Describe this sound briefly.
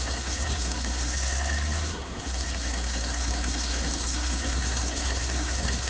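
Dodge M37's flathead inline-six being started for the first time after sitting: a couple of short tries on the starter.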